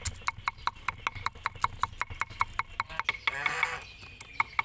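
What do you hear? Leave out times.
Kitchen knife chopping garlic cloves on a wooden cutting board.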